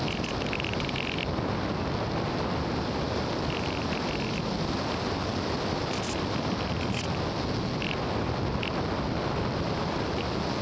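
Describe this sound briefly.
Steady, loud rush of airflow over the microphone of a camera riding on a Multiplex Easy Glider RC model in flight.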